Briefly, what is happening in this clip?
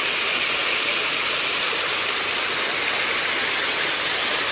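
Creek water running and splashing down small cascades over rock ledges at a waterfall: a steady, even rush.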